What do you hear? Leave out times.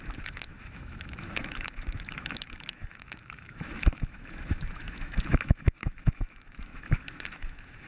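Wind rushing over a helmet-mounted action camera as a mountain bike descends a downhill trail at speed.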